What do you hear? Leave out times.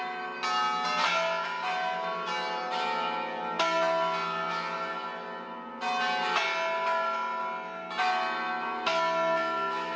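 Peal of five swinging Ambrosian-system church bells tuned E, F♯, G♯, A and B. Their strokes come in quick, overlapping succession, each stroke ringing on into the next.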